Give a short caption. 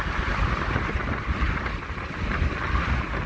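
Steady road and wind noise inside the cab of a moving vehicle at highway speed, with a low rumble throughout.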